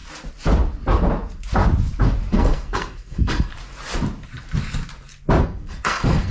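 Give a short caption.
Irregular knocks, thuds and clatters of hand work on a plywood subfloor: tools and boards being handled and set down, with footsteps on the floor.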